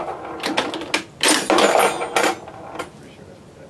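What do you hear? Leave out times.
Carcano M38 short rifle in 6.5 mm fired from a bench rest: the fading tail of a shot.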